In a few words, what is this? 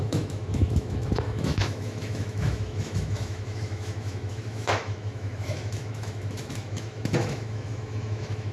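knocks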